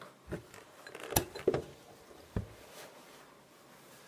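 An electric hand mixer and a glass mixing bowl being handled and set down on a kitchen counter: a few separate knocks and clinks, the sharpest about one and a half seconds in. The mixer is not running.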